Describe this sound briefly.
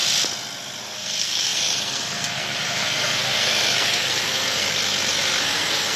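Zetor Major 80 tractor engine running steadily under load as it pulls a seed drill and cultivator through dry soil.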